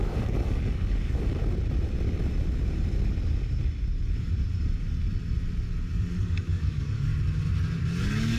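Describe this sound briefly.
Racing snowmobile running hard on lake ice, a loud steady din at speed.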